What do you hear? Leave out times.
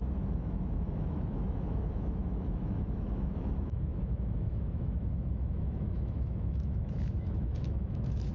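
Steady low running noise of an E5-series Shinkansen travelling at speed, heard inside the passenger car.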